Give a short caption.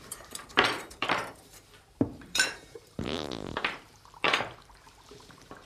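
Cutlery, plates and a serving pot clinking and knocking at a dinner table as a hot stew is served. There is a run of separate short clinks.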